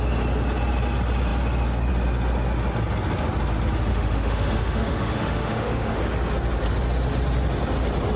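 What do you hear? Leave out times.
Steady engine and road rumble of a moving vehicle, heard from inside it, with a heavy low drone.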